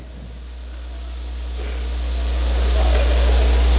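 A low, steady hum that grows gradually louder, with faint murmur from the gym crowd under it.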